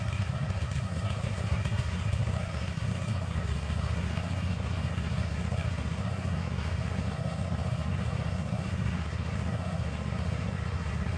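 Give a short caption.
Zero-turn lawn mower engine running steadily at a constant speed.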